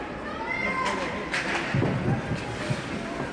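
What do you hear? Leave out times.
Ice hockey game sounds in an arena: indistinct voices calling out throughout, broken by several sharp knocks and thuds of pucks and sticks against the boards and glass.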